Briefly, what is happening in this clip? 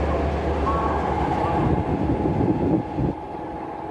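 Railway locomotive running at a station, giving a steady low hum.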